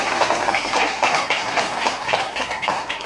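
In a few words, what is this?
audience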